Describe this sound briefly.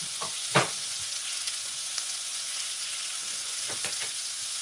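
Sliced onion and carrot strips sizzling steadily in an aluminium pot.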